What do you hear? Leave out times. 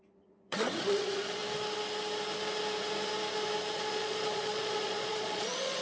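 A few sharp clinks of a spoon against a plastic blender jug.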